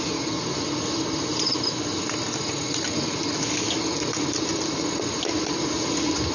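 Steady high-pitched chirring of crickets, with a scattered run of sharp clicks and taps over it.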